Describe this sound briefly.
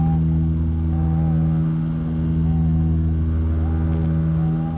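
Dash 8 turboprop engine and propeller at high power, heard from inside the cabin: a loud, steady drone with a low propeller hum that holds its pitch.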